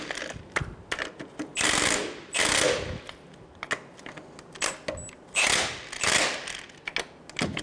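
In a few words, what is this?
impact wrench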